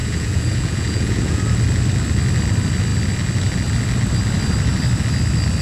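Steady buzz of a multirotor drone's propellers and motors, with a thin high whine, heard from the drone's own microphone over a low rumble.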